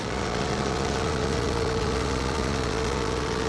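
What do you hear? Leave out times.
TYM 2515 compact tractor's diesel engine running steadily while hauling hay bales.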